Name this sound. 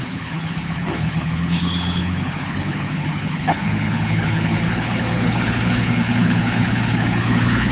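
backhoe loader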